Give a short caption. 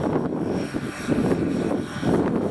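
Radio-controlled model helicopter in flight, its rotor and motor whine rising and falling in pitch as it manoeuvres and passes back and forth.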